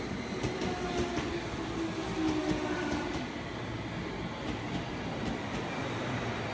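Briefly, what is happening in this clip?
JR East E231 series electric commuter train running past along a station platform: a rising rumble as it comes in, wheels clicking over rail joints, and a motor whine falling in pitch as the train slows.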